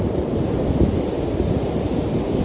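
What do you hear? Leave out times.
Ocean surf breaking and washing up the beach in a steady, continuous rumble, with wind buffeting the microphone.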